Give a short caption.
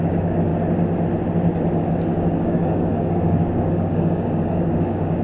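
Stopped NJ Transit diesel commuter train idling at the platform: a steady, unchanging low engine hum.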